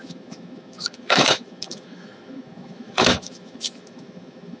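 Rigid clear plastic trading-card holders clacking against each other as they are handled: two loud sharp clacks, about one and a half seconds in and about three seconds in, with small plastic ticks in between.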